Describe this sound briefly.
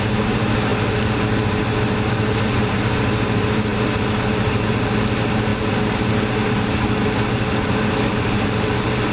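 Thermostat-controlled attic exhaust fan running steadily: an even electric motor hum with the rush of air being pulled through the fan.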